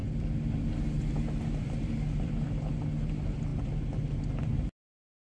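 Off-road vehicle's engine and drivetrain running steadily at low speed on a dirt trail: a low, even hum with scattered light ticks and rattles. It cuts off suddenly about four and a half seconds in.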